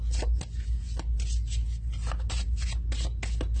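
Cards of a small oracle deck being shuffled and flicked through by hand: a quick, irregular run of papery snaps.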